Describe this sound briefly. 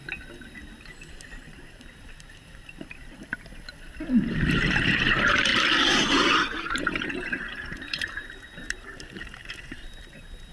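Scuba diver breathing through a regulator, heard underwater.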